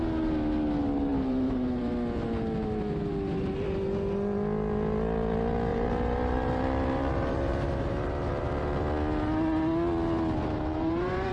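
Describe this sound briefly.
BMW S1000RR superbike's inline-four engine at racing revs under hard acceleration.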